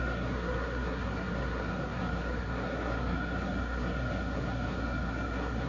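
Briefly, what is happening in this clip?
Honda EU7000iS fuel-injected inverter generator's single-cylinder engine running steadily under full overload, at about 7,500 watts with its overload alarm on, just short of the breaker tripping. A steady high-pitched whine sits over the engine's hum.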